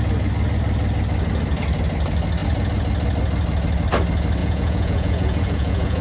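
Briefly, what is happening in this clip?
Engine of a Watanabe tracked dumper running steadily.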